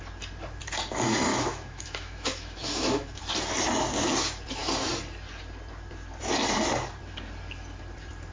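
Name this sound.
scraping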